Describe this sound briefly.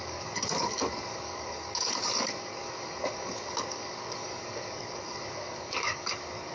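Cans, bottles and plastic containers clinking and tapping as they are set onto the shelves and door racks of a mini fridge, in irregular clusters of sharp clicks over a steady low hiss.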